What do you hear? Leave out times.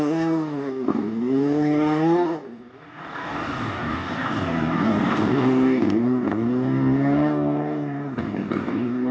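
Rally cars driven flat out along a special stage, three passes one after another, each engine revving hard with quick dips in pitch at gear changes and lifts off the throttle.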